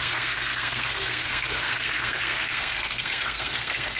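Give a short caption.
Battered turkey legs deep-frying in hot canola oil: a steady sizzle and crackle of bubbling oil.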